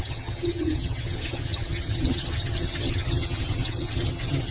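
Spaghetti-wrapped shrimp deep-frying in hot oil in a wok, a steady sizzle, with a low steady hum underneath.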